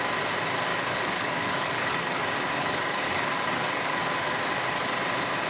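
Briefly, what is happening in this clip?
A steady, unchanging hiss with faint high tones held beneath it.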